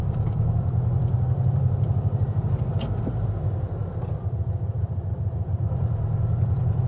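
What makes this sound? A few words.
car engine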